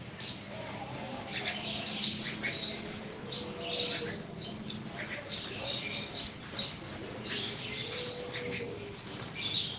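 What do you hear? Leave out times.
Javan bush lark (branjangan, Mirafra javanica parva) singing.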